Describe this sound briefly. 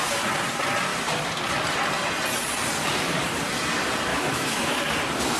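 Sheet-metal forming machinery running on a factory floor.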